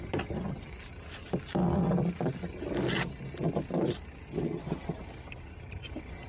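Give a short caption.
Handling noises as a hook is worked out of a catfish's mouth over a landing net in a boat. Scattered sharp clicks and knocks come with short stretches of rustling.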